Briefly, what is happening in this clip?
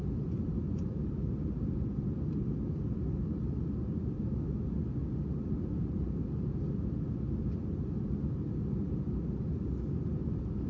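Steady low roar heard inside the passenger cabin of an Airbus A321-231, the airliner's IAE V2500 turbofans and rushing air blending into one unbroken rumble. It holds level with no rise or fall.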